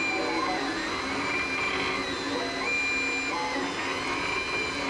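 JGaurora A5 3D printer printing its first layer: the stepper motors whine in tones that rise, hold and fall with each move of the print head, about once a second, over a steady whir.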